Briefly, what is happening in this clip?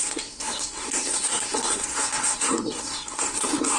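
Crinkling and rustling of a packet of cassia powder: faint as the last powder is shaken into a wooden bowl.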